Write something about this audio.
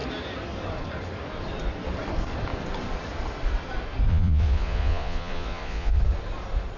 Soundscapes > Urban
Las Vegas Casino Slot Machines 1
Typical Las Vegas Casino Slot Machines sound.
casino, slot-machine, slot